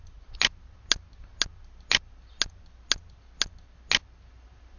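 Sharp computer clicks at an even pace of about two a second, nine in all, a couple of them doubled, stopping about four seconds in. They step a trading chart forward bar by bar.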